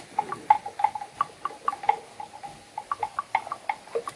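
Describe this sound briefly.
Water buffalo wading and drinking in a shallow stream: a constant run of short, irregular splashes and clicks.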